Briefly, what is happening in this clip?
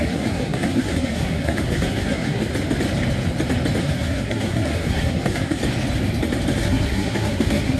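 A train passing over a level crossing, its wheels running steadily and loudly on the rails.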